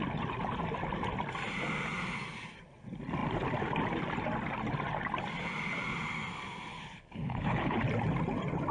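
Scuba diver breathing through a regulator underwater: rushing bubbles and regulator hiss in about three breath cycles, each lasting around four seconds, with a short lull between breaths.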